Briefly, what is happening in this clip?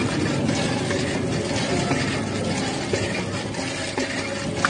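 Thin stream of water trickling from a miniature model hand pump as its handle is worked by hand.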